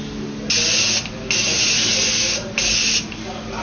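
Makeup setting spray (Morphe Continuous Setting Spray) misted three times, faint hissing sprays with the middle one about a second long.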